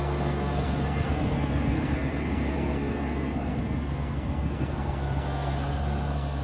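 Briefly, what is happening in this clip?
Yanmar CA300S combine harvester running: a steady low engine drone with machinery noise over it.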